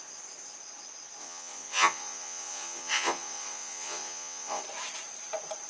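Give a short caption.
Sharp knocks of wood or bamboo being struck or chopped with a tool, some single and others in quick runs of two to five, over a steady high drone of insects.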